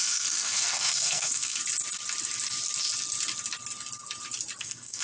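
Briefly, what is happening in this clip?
Hot oil sizzling in a wok as onion slices fry, the sizzle swelling and easing several times.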